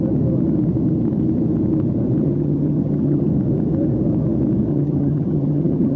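Steady low cabin rumble of a Boeing 757-200 in flight, heard from inside the cabin: engine and airflow noise, even and unchanging.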